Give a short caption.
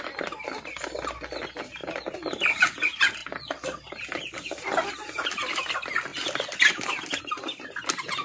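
A flock of young chickens clucking and calling continually while they feed, with sharp clicks among the calls.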